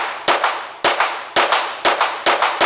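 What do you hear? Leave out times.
Smith & Wesson Performance Center SW22 Victory .22LR semi-automatic pistol firing.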